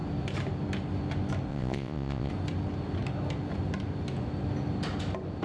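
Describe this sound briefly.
Cucumber salad being scooped out of a plastic bucket with a ladle into a stainless steel gastronorm pan: scattered light clicks and knocks of ladle, bucket and metal.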